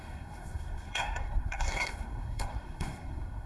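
Several short, sharp metal clicks and knocks, the loudest about half a second in: a locking pin being fitted into the aluminium hinge bracket of a fold-over tower.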